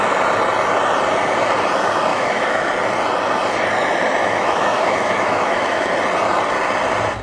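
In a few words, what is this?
propane torch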